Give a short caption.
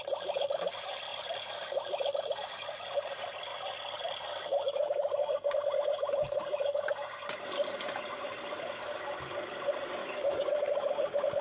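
Battery-powered toy coffee machine running: a small pump buzzes steadily while water trickles into a plastic cup.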